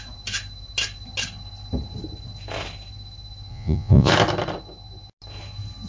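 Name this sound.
vegetable peeler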